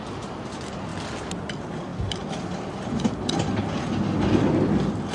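Crow's beak pecking at a ceramic dish of feed, a string of sharp, irregular clicks. A low rumble swells and fades from about three to five seconds in.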